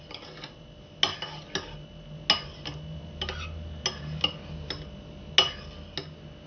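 Metal spoon stirring thick yogurt in a ceramic bowl, clinking against the bowl's side at irregular intervals, about eight times.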